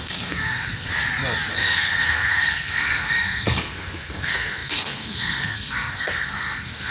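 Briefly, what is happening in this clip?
Birds calling from the trees in a steady outdoor chorus, broken by several short sharp clicks.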